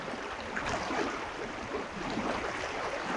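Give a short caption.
Small sea waves breaking and washing up a beach.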